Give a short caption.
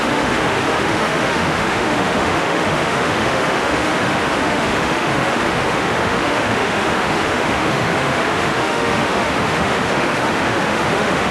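Wind tunnel blowing at about 65 to 70 mph: a loud, steady rush of wind over a microphone held in the airstream, with low fluttering buffets.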